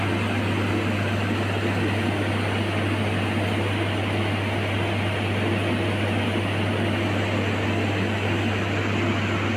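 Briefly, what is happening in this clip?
A fan-driven appliance running steadily: a constant low hum under an even hiss.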